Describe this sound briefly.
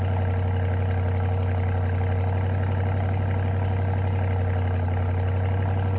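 2021 Audi SQ8's twin-turbo V8 running at a steady fast idle after a cold start, heard at the sport exhaust tailpipes.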